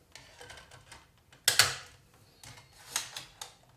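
Irregular clicks and knocks from the Dell Inspiron 3800 laptop being handled, with the loudest knock near the middle.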